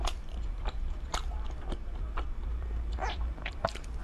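Close-miked chewing of a soft, meat-filled bread roll: many sharp wet mouth clicks, several a second, with a fresh bite into the roll near the end.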